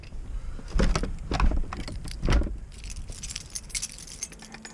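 Three or four dull, heavy thumps in the first two and a half seconds, then a light metallic jingling and clicking that fades toward the end.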